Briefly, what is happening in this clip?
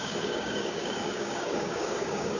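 Thompson bowl gouge hollowing the inside of a spinning spalted oak bowl on a wood lathe: a rough scraping cut.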